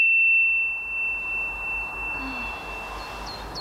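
A single high bell-like ding, struck just before, rings on as one pure tone and fades away over about three seconds. A few faint short chirps come near the end.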